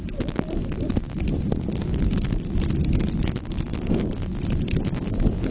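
Skiing downhill on packed snow: a continuous hiss and crackle of edges scraping the snow through turns, with a low rumble of wind buffeting the microphone.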